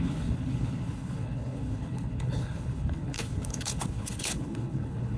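Steady low rumble of distant road traffic, with a brief run of light jingling clicks a little past the middle.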